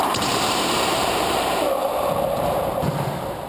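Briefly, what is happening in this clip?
Racquetball rally in an enclosed court: racquetballs smacking the walls and floor and hardwood-court shoe squeaks, echoing off the walls. A loud rushing noise jumps up suddenly several times.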